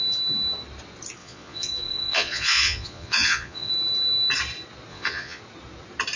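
Metal spoon and fork scraping and clinking against a plate of rice: half a dozen separate strokes, the loudest about two and a half seconds in. A faint high steady tone comes and goes underneath.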